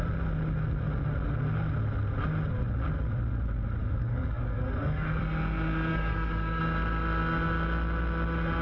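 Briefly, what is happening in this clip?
Laydown enduro racing kart's engine running at speed, picked up close on the kart.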